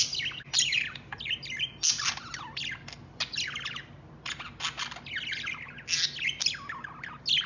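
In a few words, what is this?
budgie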